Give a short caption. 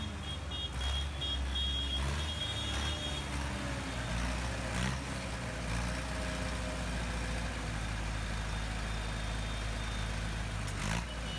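Diesel engines of several Massey Ferguson tractors running as they drive slowly past in a line, the engine note changing as each one goes by. A steady high-pitched tone sounds over them.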